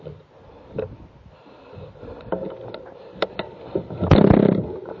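Bicycle rolling along a rough tarmac lane, with scattered clicks and rattles from the bike and a loud rush of noise lasting about half a second near the end.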